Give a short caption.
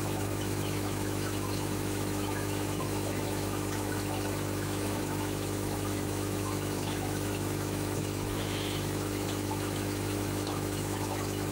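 Marine reef aquarium's water circulation running: a steady electric pump hum under constant trickling water.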